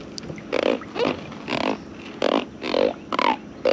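A large catfish grunting as it is held out of the water: about seven short, rough croaks, roughly two a second.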